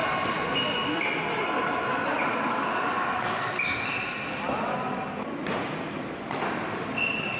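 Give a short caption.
Sharp racket strikes on a shuttlecock during a doubles badminton rally, with shoe squeaks and footwork on the court floor, echoing in a large sports hall. Voices are heard throughout.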